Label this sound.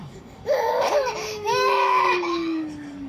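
laughter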